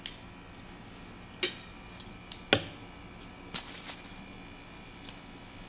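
Scattered light clicks and clinks at irregular intervals, the two loudest a little over one and two seconds in.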